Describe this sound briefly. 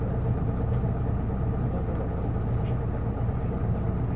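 Cabin sound of an Isuzu PKG-LV234L2 city bus, its diesel engine running with a steady low hum.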